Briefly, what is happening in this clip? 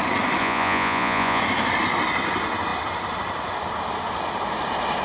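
Passenger trains running past at speed, with a steady rumble and clatter of wheels on rail.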